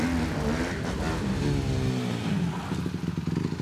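Motorcycle engine revving, its pitch sliding down and back up, then settling into a fast, even pulsing near the end.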